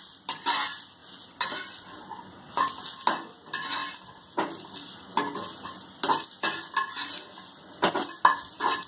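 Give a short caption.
Flat metal spatula scraping and tapping against a frying pan in irregular strokes as cauliflower stalk sticks are stirred, over a light sizzle from the little oil they are dry-roasting in.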